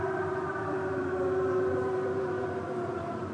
sirenes testing
every wednesday of each month, at 12, all the sirenes of the city are sounding for a test